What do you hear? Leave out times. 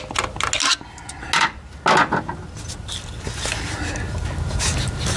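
Screwdriver clicking and tapping against a stuck variable valve timing solenoid and the metal around it while prying at it.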